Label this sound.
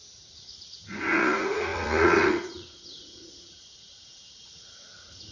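cow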